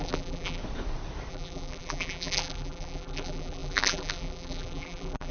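Chef's knife dicing a red onion on a plastic cutting board: faint, irregular taps of the blade through the onion onto the board, coming in small clusters.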